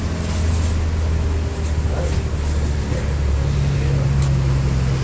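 A steady low machine hum, like a motor running nearby, with its pitch stepping up about two-thirds of the way through. A few faint knocks and rubbing come from a rubber inner tube being worked by hand into a large tractor tyre.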